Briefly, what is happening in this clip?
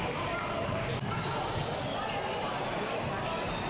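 Live basketball game in a gym: a steady murmur of crowd voices, with a basketball bouncing on the hardwood floor over and over.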